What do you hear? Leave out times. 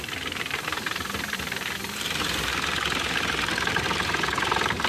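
Wood chipper crushing sawmill waste, running steadily, while a belt conveyor feeds it offcuts and bark slabs. Occasional knocks and clatter come as wood pieces drop and are chipped.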